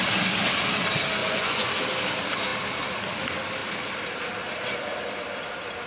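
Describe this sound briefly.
Passenger coaches of a departing electric-hauled train rolling past on the rails.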